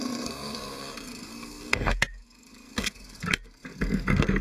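Husqvarna dirt bike engine running at low revs, its pitch wavering as it is nursed along. From about one and a half seconds in come several loud knocks and clatters, a cluster of them near the end.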